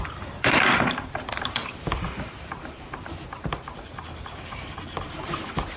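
Felt-tip markers rubbing and scratching on paper during colouring, with a short louder scuff about half a second in and faint scattered ticks after it.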